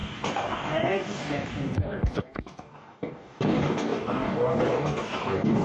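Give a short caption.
Consumer fireworks going off: several sharp cracks and pops.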